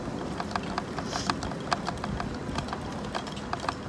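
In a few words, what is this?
footsteps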